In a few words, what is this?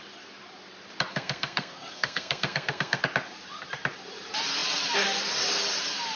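hammer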